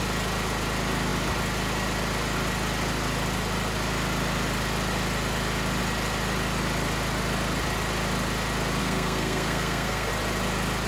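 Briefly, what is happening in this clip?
A tractor engine running steadily at a constant speed.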